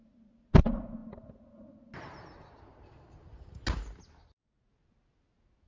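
Two shots from a 12-gauge over/under shotgun, about three seconds apart, each a sharp crack with a short ringing tail. The second is heard over a steady outdoor background hiss, and about half a second after it the sound cuts to silence.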